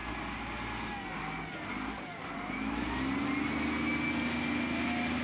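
XCMG wheel loader's diesel engine running under load close by, revving up about three seconds in and holding the higher speed.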